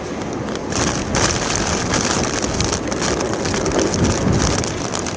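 Cyclone wind and heavy rain: a steady rushing hiss with a dense, crackly patter of raindrops, growing louder about half a second in.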